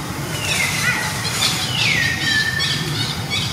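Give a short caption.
Forest birds calling.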